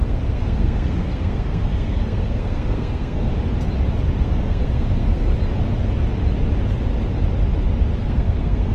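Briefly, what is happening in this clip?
Steady engine and road rumble from a coach bus driving at speed.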